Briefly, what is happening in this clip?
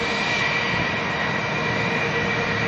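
Twin jet engines of a Russian Knights Sukhoi Flanker-family fighter running at taxi power.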